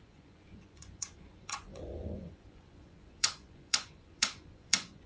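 Allen key working a focuser clamp screw by hand, with light metal clicks as the key is turned and reseated: a few faint clicks early, a soft handling rub about one and a half seconds in, then four sharp clicks about two a second.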